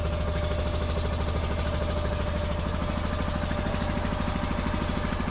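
Engine of a wooden fishing boat under way, running steadily with an even, rapid low pulse.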